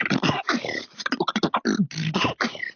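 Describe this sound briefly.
Solo beatboxing: a fast, dense run of mouth-made kick, snare and click sounds, with short sliding bass tones woven between the hits.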